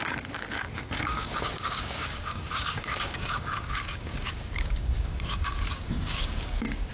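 Close-up food-prep handling: chopped green onions brushed into a stainless steel sierra cup with light rustling and clicks, then chopsticks scraping and tapping inside a glass jar of chili sauce. There are a few sharper clicks near the end.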